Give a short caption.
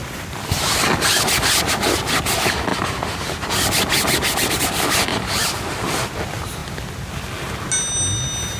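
Fabric rubbed in quick repeated strokes, wiping spilled hot liquid off clothing.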